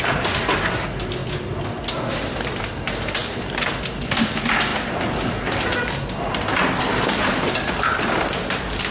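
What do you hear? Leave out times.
Irregular knocks and clatter of timber being fed into a Galloway boiler's firebox, the wood striking the grate and the iron fire door as the fire is stoked.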